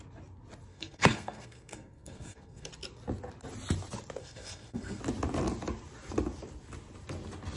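Cardboard shipping box being opened by hand: cardboard and packing material rustling and tearing, with scattered knocks from handling. A sharp click comes about a second in, and the rustling grows busier in the second half.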